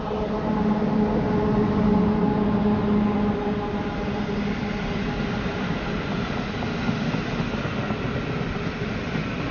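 PKP Intercity electric locomotive passing at speed with a steady hum, loudest about a half to three and a half seconds in. Its passenger coaches follow with a continuous noise of steel wheels running on the rails.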